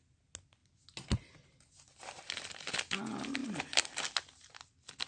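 Clear plastic zip-top bags crinkling and rustling as hands dig through them, busiest in the second half, with one sharp knock a little before one and a half seconds in.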